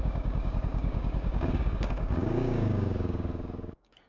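Honda CB500X parallel-twin engine running under way, a loud even pulsing exhaust beat. A couple of sharp clicks come in the middle, and then the engine note changes to a smoother tone that rises and eases off. The sound cuts off suddenly at the end.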